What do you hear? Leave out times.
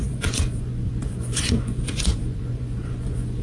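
Tarot cards being flipped through one at a time in the hand, each card slid off the stack with a faint, sharp snap in an irregular run. A steady low hum lies underneath.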